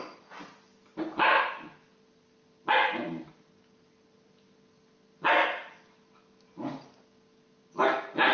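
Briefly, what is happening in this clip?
A West Highland White Terrier barking in play.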